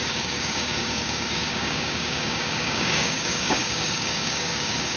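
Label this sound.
band saw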